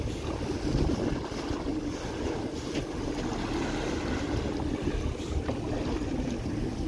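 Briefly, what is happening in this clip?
Water rushing and splashing along the hull of a moving boat as its bow cuts through the sea, over a steady low engine drone, with wind buffeting the microphone.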